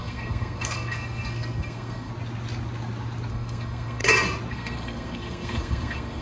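Stainless steel dog bowls clinking and clanking against the ground as dogs eat from them, with a light ring about a second in and one louder clank just after four seconds, over a steady low hum.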